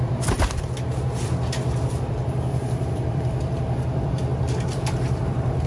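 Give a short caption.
Steady low mechanical hum.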